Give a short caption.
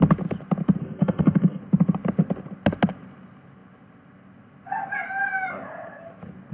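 Computer keyboard keys clicking in a quick run as a terminal command is typed, ending in one harder keystroke.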